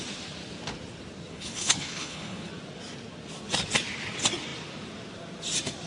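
Karate gi snapping in short, sharp cracks as fast kata strikes and blocks are thrown, about seven times, over a steady faint hall hum.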